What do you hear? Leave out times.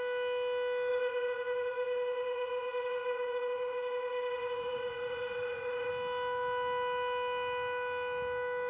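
Fire station siren sounding a long wail.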